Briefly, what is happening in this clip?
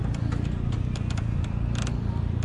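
Steady low rumble of wind and road noise while riding an e-bike through city streets.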